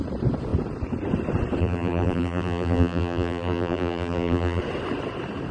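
Wind buffeting the microphone on a moving motorbike, a dense rumbling rush of air and road noise with irregular gusts.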